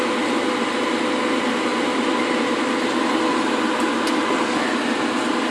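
The big cooling fan of an Amplifier Research 5W-1000 RF laboratory amplifier running at full speed: a loud, steady rush of air with a faint steady hum under it.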